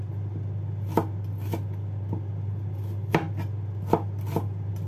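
Cleaver-style kitchen knife chopping shallots on a cutting board: about six or seven separate, unevenly spaced chops.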